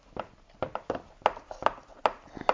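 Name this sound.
headlamp housing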